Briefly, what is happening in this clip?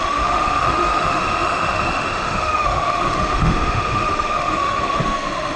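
Axial Yeti XL RC truck's electric drive motor whining steadily as the truck drives, its pitch rising and falling gently with speed. Under it runs a low rumble and rattle from the wheels and chassis over rough ground.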